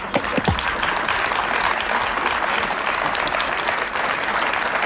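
Audience applauding, with two low tabla strokes falling in pitch about half a second in.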